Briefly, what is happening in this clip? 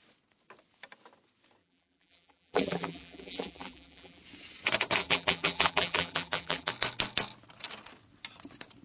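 Rapid clicking and rasping of bamboo being worked by hand.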